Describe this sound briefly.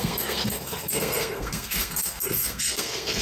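A dog sniffing and snuffling in quick, irregular bursts as it searches for a hidden object by scent.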